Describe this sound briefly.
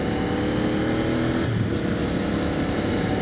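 Royal Enfield Continental GT 650's parallel-twin engine running under way, with wind and road noise.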